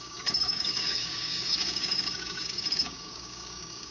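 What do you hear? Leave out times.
Drill press running with its bit cutting into a thick steel plate.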